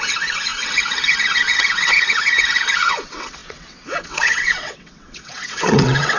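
Fishing reel being cranked, a steady fine ticking for about three and a half seconds as the rig is wound in to check the hook. After a lull, a shorter noise comes about five and a half seconds in.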